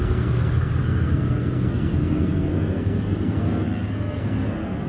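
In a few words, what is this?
motorcycle engine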